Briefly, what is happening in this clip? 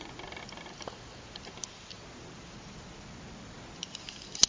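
Handling noise of a small die-cast toy car turned over in the fingers: light scattered clicks and taps.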